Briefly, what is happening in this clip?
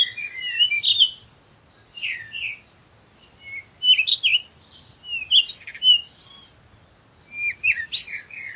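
Small birds chirping and twittering in quick, high bursts with short pauses between them.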